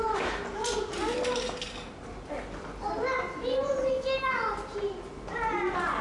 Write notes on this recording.
street ambience, stony paths, afternoon, cold day, first words into red notebook in Koper